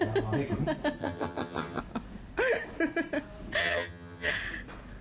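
A woman laughing: a run of quick short bursts, about five a second, then several longer peals of laughter that die away near the end.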